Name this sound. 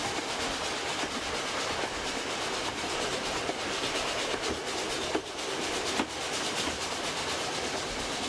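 train whistle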